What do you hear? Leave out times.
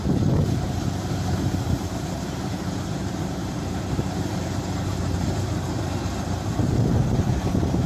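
Rice combine harvester running steadily as it cuts and threshes: a constant engine drone under a rushing noise that swells louder a few times.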